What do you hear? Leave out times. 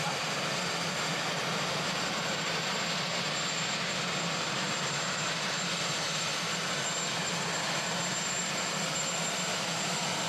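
Marine One, a Sikorsky VH-3D Sea King helicopter, with its turbine engines running: a steady rushing noise with a thin, high whine held on top.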